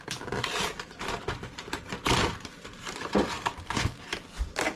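A cardboard box of Super Dickmann's chocolate-coated marshmallow treats being torn open by hand, with the foil liner inside crinkling. It comes as a run of sharp crackles, the loudest about two seconds in.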